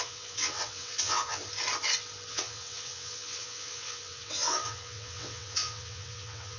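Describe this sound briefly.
A spatula stirring and scraping egg and cauliflower masala in a metal kadai, breaking up the set eggs and mixing them through. The spatula makes repeated clicks and scrapes against the pan over a steady sizzle of frying.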